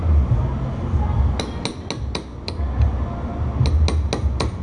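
Ball-peen hammer striking a steel punch in sharp metallic taps: about five taps starting around one and a half seconds in, then a quicker run of six near the end. The punch is knocking the tab of the lock washer flat over the front sprocket nut of a Kawasaki KLX250S, locking the nut to the shaft.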